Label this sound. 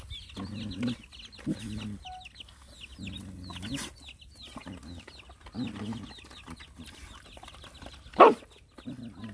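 chicken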